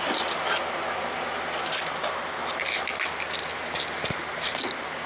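Scattered light clicks and taps of small plastic bottle caps being picked up and set down, with the sharpest clicks about half a second, two seconds and three seconds in.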